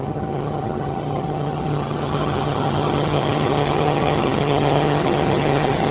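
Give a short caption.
Boeing 717's auxiliary power unit running in the tail.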